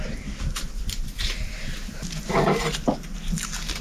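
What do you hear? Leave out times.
Dry red onion skins crackling and tearing as they are peeled off by hand, a run of short, irregular crackles.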